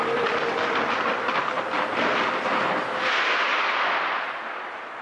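Fireworks barrage fired at close range: a dense, rapid crackle of bursting shells, swelling into a rushing hiss of crackling stars about three seconds in, then fading near the end.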